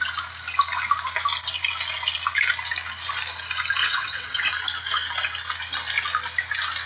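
Rain falling: a dense, irregular patter of small drips that runs on steadily, with a low steady hum underneath.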